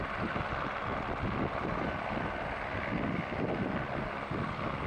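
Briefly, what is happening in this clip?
Airbus AS350 helicopter sitting on snow with its rotor turning, running steadily with a rapid rotor beat over the engine's sound.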